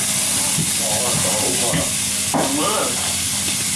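Minced beef sizzling in a hot non-stick frying pan as diced onions are tipped in, with a few light knocks against the pan.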